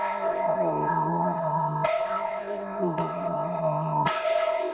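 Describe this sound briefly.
A single swinging church bell, cast in 1926, being rung. Quiet knocks and clacks come first.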